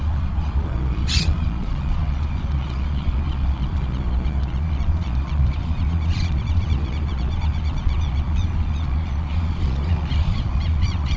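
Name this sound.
birds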